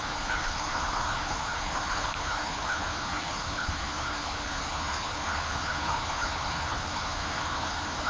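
Birds calling over and over, short harsh calls every half second to a second, over a steady low rush of background noise.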